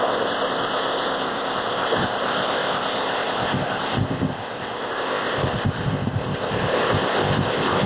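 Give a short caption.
Rows of ornamental fountain jets splashing into a shallow pool.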